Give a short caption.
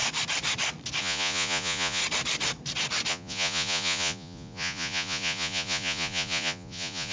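Straight hand nail file rasping against artificial stiletto nail extensions, shaping them in runs of rapid back-and-forth strokes with short pauses between runs.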